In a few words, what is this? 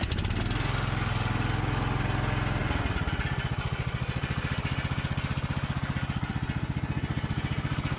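mower engine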